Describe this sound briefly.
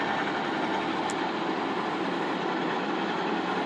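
Fortschritt E512 combine harvester running close up: a loud, steady mechanical clatter that holds level throughout.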